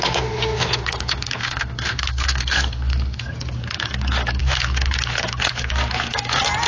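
Crinkling and crackling of a small plastic food packet being handled, a dense irregular run of sharp crackles.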